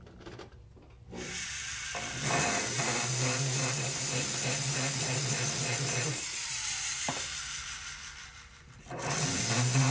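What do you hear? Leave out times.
Rotary tool fitted with a diamond bit grinding out the inside of a steel piston wrist pin, taking weight off so the piston can be balanced.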